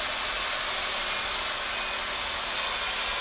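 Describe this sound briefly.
A drill spinning a cylinder hone in a bore of a small-block Chevy 400 cast-iron engine block, scouring the rust-pitted cylinder wall to break the glaze.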